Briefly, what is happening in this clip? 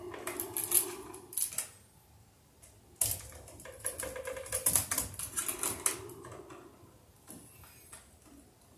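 Irregular sharp clicks and light clatter of hands and a hand tool working stiff electrical wires into a plastic electrical box, pushing and bending the ground wire into place.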